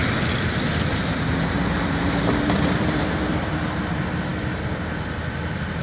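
Freight train with diesel locomotives rumbling steadily, slowly fading, with a steady low hum under the noise.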